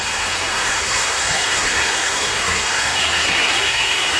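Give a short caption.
Heavy rain falling steadily on a shack's tarpaulin and plastic sheeting, a constant even hiss.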